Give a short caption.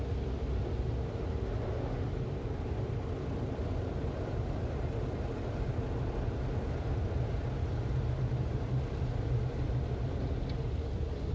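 Automatic car wash running, heard from inside the car's cabin.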